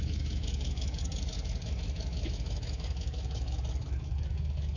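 A 12-valve Cummins diesel engine idling, with a steady low rumble and a fast, even clatter.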